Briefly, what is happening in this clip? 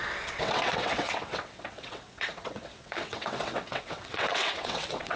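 Clear plastic gas-mask hood crinkling and rustling in irregular bursts as it is pulled over the head and adjusted.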